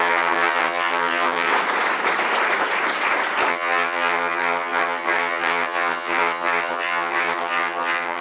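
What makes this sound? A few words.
applause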